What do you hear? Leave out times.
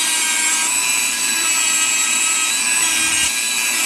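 Dremel 4000 rotary tool running at high speed with a small pointed, rounded bit, a thin steady whine as it engraves lines into stainless steel through a vinyl template.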